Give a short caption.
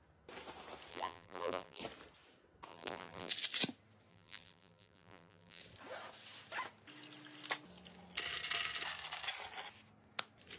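Household items and packaging being handled and put away: a run of short rustles, scrapes and clicks.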